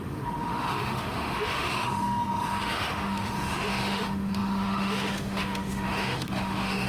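Electric motor and gearbox of a 1:10 Axial SCX10 RC crawler whining as it drives through mud, the whine swelling and dropping in short bursts of throttle.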